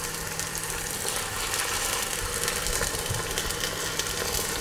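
Pieces of beef cheek sizzling as they sear in hot olive oil in a cocotte: a steady frying hiss with fine crackling.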